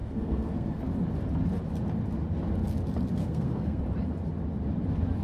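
Passenger train rolling along the track, heard from inside the coach: a steady low rumble with faint scattered clicks.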